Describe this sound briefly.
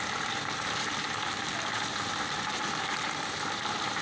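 Gongura (sorrel) leaves frying in hot oil in a pan: a steady sizzling hiss with small crackles.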